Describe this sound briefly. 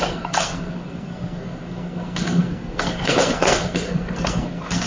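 Computer keyboard typing in fast runs of keystrokes.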